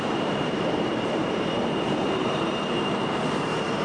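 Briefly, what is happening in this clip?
New York City subway train running on the rails: a steady, loud rumble of wheels on track.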